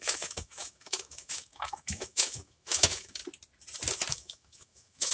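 Newspaper bedding crinkling and rustling in irregular short bursts as young puppies shuffle about on it.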